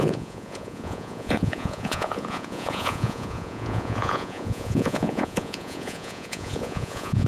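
Scattered knocks, taps and rustles from halved rubber basketball shells and lamp cable being handled on a wooden workbench, with the sharpest knock about one and a half seconds in.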